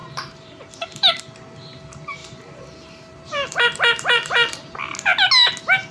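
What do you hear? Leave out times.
Indian ringneck parakeet calls.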